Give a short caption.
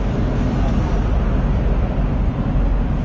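Steady din of a busy fish market floor: a constant low rumble and hiss, with faint voices in the mix.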